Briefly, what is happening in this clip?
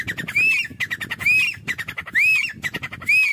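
Grey francolin (teetar) calling loudly from a perch.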